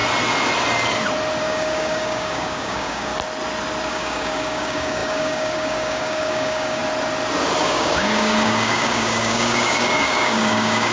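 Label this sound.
vacuum cleaner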